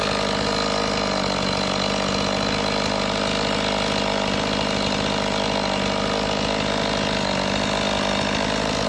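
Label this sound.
chainsaw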